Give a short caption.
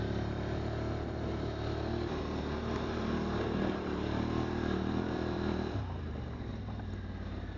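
Polaris Sportsman 850 XP ATV's twin-cylinder engine running steadily under throttle.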